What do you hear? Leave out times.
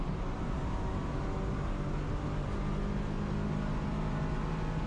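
Honda K24 four-cylinder engine of an Accord Euro race car heard from inside the cabin, running hard at high revs at racing pace. Its pitch holds mostly steady.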